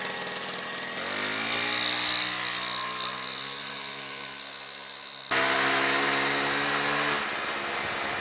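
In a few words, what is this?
moped engine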